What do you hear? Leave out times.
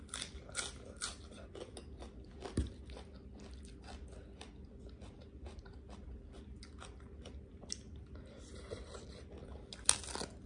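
Close-up eating sounds.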